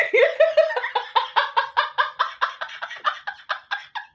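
A woman laughing hard in a long, fast run of "ha" pulses, about five a second. Each pulse gets shorter and more clearly separated toward the end.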